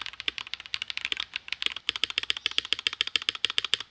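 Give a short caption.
Rapid typing on a D60 Lite polycarbonate 60% gasket-mount keyboard with GMK keycaps, many fast key clacks running together. The sound changes from section to section as the board is heard with different switches: Glorious Panda tactiles, Boba U4s and 8008 Inks.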